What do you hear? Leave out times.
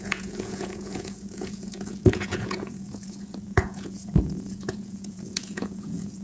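Gym chalk lumps being crushed and crumbled by hand in a bowl of chalk powder: a continuous gritty crunching and rustling, with a few sharper cracks as pieces break. A faint steady low hum runs underneath.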